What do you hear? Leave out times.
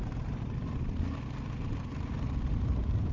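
Motorcycle running as it is ridden slowly over a rough, stony dirt road, heard as a steady low rumble.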